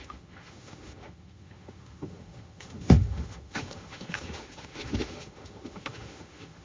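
Lumpfish being picked from a gill net and dropped into a small open boat: scattered knocks and rustling from the net and hull, with a heavy thud about three seconds in and a smaller one about two seconds later.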